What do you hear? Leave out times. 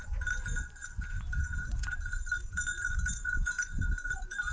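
A herd of goats and sheep with their bells ringing steadily, over an uneven low rumble.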